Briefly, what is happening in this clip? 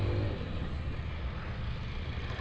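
Motorcycle engine running on the move, the throttle opening and easing off by turns, with wind and road noise over it.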